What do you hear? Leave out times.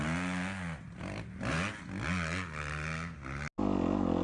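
Kawasaki KX250F dirt bike engine revving up and down again and again as it is ridden up a steep hill, its pitch rising and falling with throttle and gear changes.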